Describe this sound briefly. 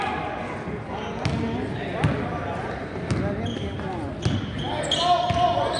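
A basketball being dribbled on a hardwood gym floor, with a few separate sharp bounces over a background of indistinct voices in the gym.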